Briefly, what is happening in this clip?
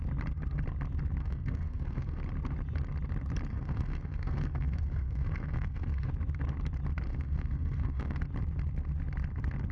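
Vehicle driving on a gravel dirt road, heard from a bumper-mounted camera: a steady low rumble of tyres and running gear, with wind buffeting the microphone.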